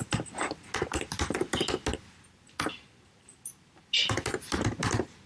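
Typing on a computer keyboard: a quick run of keystrokes for about two seconds, a single key near three seconds, then another burst of keystrokes a little past four seconds.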